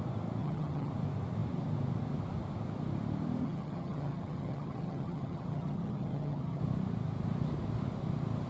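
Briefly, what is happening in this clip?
Heavy surf breaking on the shore as a steady rushing noise, with wind rumbling low on the microphone.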